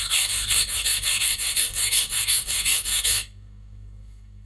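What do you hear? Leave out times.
VG10-core santoku blade scraped rapidly back and forth on a coarse whetstone in continuous, even strokes, grinding chips out of the edge at a raised sharpening angle.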